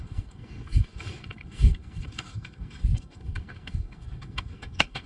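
Number 4 wood screws driven by hand screwdriver through a small limit switch into an MDF base: faint clicks of the tool and a few dull, irregular knocks about a second apart.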